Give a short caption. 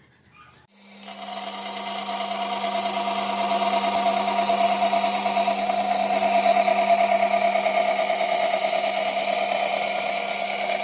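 A few light taps.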